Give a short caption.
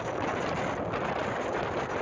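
Strong storm wind in a blizzard buffeting the microphone: a loud, steady rush of wind noise.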